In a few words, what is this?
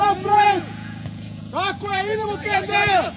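shouting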